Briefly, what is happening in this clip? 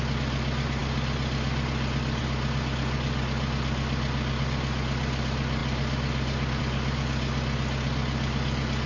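Tractor engine idling steadily, an even low drone with no change in speed.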